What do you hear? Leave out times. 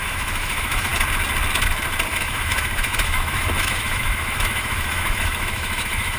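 Dirt bike engine running while riding, heard from the helmet with wind rumble on the microphone.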